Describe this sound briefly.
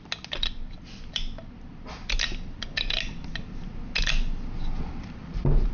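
Small hammer tapping a roll pin into the handle housing of an Ingersoll-Rand 2850MAX air impact wrench.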